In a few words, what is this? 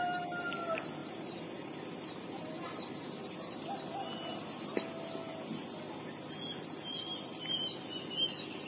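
rooster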